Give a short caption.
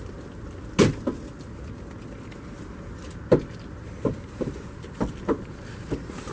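A goat kid biting and chewing a tomato held in a hand, heard as irregular sharp clicks and crunches.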